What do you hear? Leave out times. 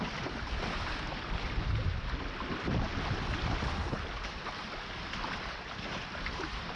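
Wind buffeting the microphone and water rushing past the hulls of a Taipan 5.7 catamaran sailing at speed, with uneven low gusts throughout.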